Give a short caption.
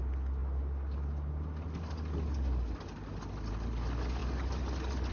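Sports car's engine running and accelerating as it is driven through an autocross course, heard from inside the open-top cockpit.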